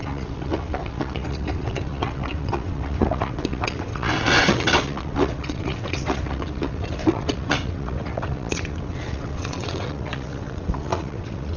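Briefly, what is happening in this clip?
Close-up chewing and biting of crispy KFC Double Down fried chicken, with wet mouth sounds and frequent short crunches of the fried coating.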